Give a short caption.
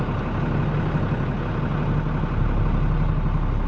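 International 4400 truck's diesel engine idling steadily.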